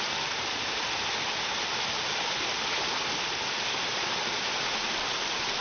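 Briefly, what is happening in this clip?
Small waterfall cascading over rocks into a shallow pool: a steady, unbroken rush and splash of falling water.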